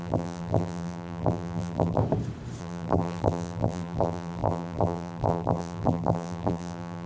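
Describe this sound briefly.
A stylus writing by hand on an interactive touch display.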